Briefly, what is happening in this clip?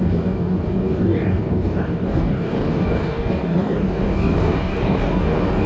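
Vintage Milan tram running along street track on Line 1, heard on board: a steady rumble of wheels and running gear.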